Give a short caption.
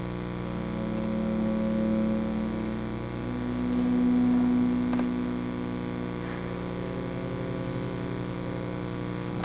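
Steady electrical mains hum.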